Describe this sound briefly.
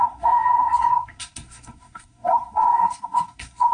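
A person whistling to rouse a litter of puppies.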